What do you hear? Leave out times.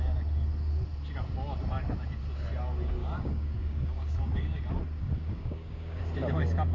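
Small car's engine and road noise heard from inside the cabin while driving at low speed.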